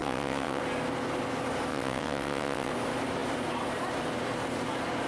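GM TDH-5303 transit bus's Detroit Diesel two-stroke engine running steadily with the bus under way, an even drone that holds one pitch throughout.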